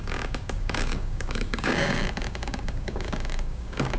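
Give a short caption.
Soft scraping and rustling handling noises with scattered small clicks.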